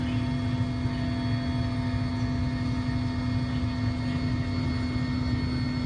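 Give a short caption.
Cabin noise of a Mil Mi-17 helicopter in flight, its twin turboshaft engines and rotors making a loud, steady drone with a strong low hum that does not change.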